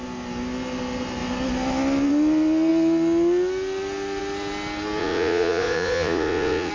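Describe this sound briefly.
Yamaha YZF-R6's inline-four engine running high in the rev range.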